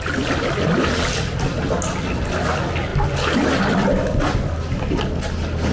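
Water trickling and splashing around a kayak as it is paddled, with drips running off the paddle blades between strokes.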